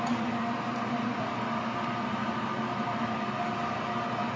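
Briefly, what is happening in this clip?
A steady mechanical hum with several held tones over an even hiss, and a few faint clicks.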